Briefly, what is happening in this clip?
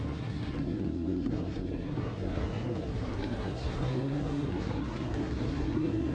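Single-cylinder GasGas supermoto race bike's engine, heard from on board at racing speed. Its note climbs under hard acceleration and drops at each gear change, over and over through the lap.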